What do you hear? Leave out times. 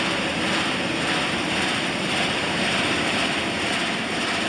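Pumpkin seed hulling and shelling machine line running: a loud, steady mechanical roar with a thin high whine.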